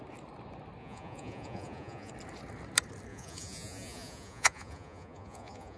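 Two sharp clicks about a second and a half apart, most likely from the angler handling his rod and reel, over a steady low outdoor rumble.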